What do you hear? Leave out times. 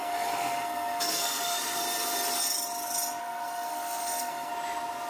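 80 mm, 72-tooth HSS slitting saw on a CNC lathe spindle sawing through 7075 aluminium.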